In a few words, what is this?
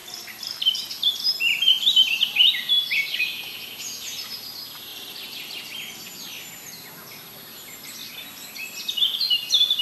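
bird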